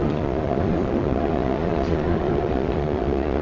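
Steady outdoor background rumble at a football pitch, with faint distant voices of players, and a brief sharp thud about a third of half a second in.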